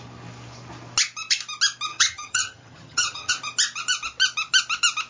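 Squeaky dog toy squeaked over and over in quick, even squeaks, starting about a second in. After a short pause it settles into a steady run of about six squeaks a second.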